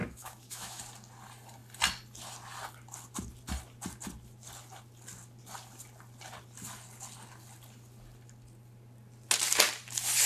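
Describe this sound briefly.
Scattered soft taps and parchment-paper crinkles as wet pretzel dough is lifted from a bowl and set down on a lined baking tray.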